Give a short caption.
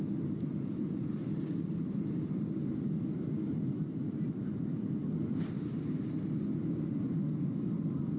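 Steady low rumble of a Boeing 747-400's engines and airframe, heard inside the cabin while the jet moves on the ground.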